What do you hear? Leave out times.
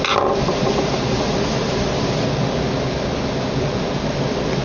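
Cardboard shipping box being handled and its flaps pressed closed.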